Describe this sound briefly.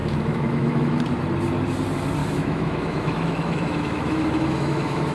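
Nissan Diesel KL-UA452KAN city bus's diesel engine, heard from inside the bus.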